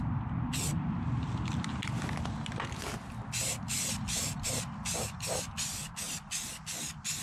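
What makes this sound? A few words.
spray gun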